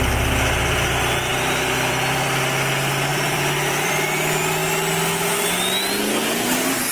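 Car engine accelerating, its pitch climbing steadily for several seconds under a dense rushing noise, then dropping away near the end.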